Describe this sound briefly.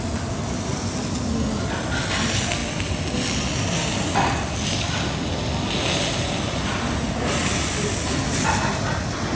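Steak sizzling on a hot steel teppanyaki griddle.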